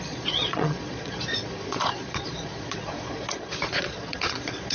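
Scattered light clicks and taps of small hand tools (a tape measure, a marker and a wooden strip) being handled and set down on a wooden work board, with a short squeak about half a second in.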